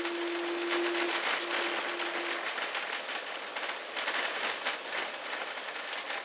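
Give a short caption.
Airbus A380 cabin noise on the landing roll: a loud, steady rush of engine and air noise with frequent rattles and knocks from the cabin fittings.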